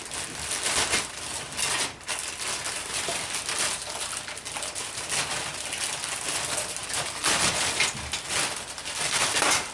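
Thin clear plastic bag crinkling and rustling as it is pulled open around plastic model-kit sprues, with several sharper crackles, the loudest just before the end.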